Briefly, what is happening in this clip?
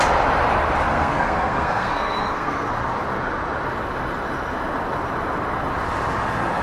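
City street traffic: a steady wash of cars passing and idling.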